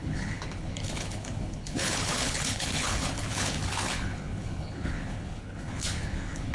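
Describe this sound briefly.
Dry rusk toasts being set and broken into a glass dish.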